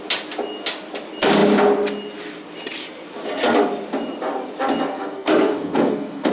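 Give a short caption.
A pry bar levering and scraping at the door edge of a Modul-Safe metal safety locker: a run of irregular metal clanks, knocks and scrapes, with a few heavy strikes that ring out, as a break-in attempt fails to force the locked door.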